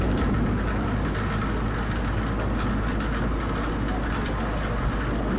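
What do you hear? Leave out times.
Lockheed C-130 Hercules passing low overhead, its four turboprop engines droning with a steady whine and low rumble.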